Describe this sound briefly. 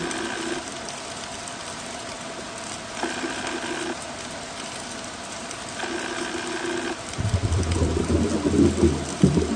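Scuba diver breathing through a regulator underwater.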